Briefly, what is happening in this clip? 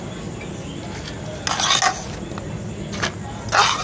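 Steel spoon scraping and clinking against an aluminium pot as boiled potatoes are mixed.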